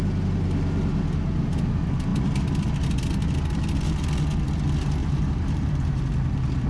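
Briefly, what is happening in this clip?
The AT-6 Texan's nine-cylinder Pratt & Whitney R-1340 radial engine, heard from inside the cockpit, running steadily at low power while taxiing and holding before takeoff.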